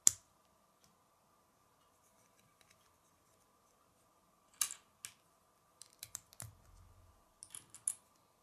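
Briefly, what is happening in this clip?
Plastic Lego bricks handled and snapped together: scattered sharp clicks and short clusters of small clatter.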